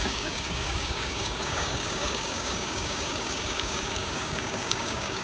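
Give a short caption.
Wind buffeting the microphone and tyre noise from a bicycle riding along a paved street: a steady, uneven rumble.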